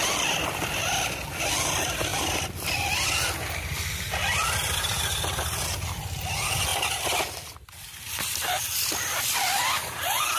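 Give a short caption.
Toy RC rock-crawler trucks' small electric motors and gearboxes whining, the pitch rising and falling over and over as they are driven on and off the throttle.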